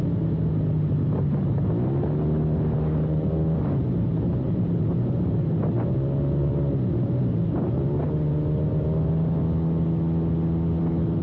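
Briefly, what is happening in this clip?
Yamaha maxi-scooter engine running while riding, its pitch rising and falling again several times as the throttle is opened and eased off, over a steady rumble.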